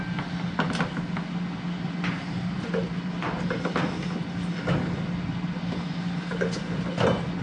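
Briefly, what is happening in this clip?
Scattered knocks and clinks from cords and fittings being handled against sheet-metal ductwork and wooden joists, a few of them ringing briefly.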